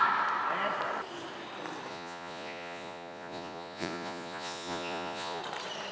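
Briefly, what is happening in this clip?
Table tennis ball being struck by rubber bats and bouncing on the table in rallies, a run of short sharp clicks, over a hall's background of voices.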